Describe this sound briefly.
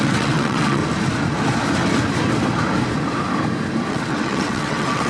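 Freight cars (tank cars and covered hoppers) of a passing freight train rolling by: a steady rumble of steel wheels on the rails, with clicks as the wheels cross the rail joints.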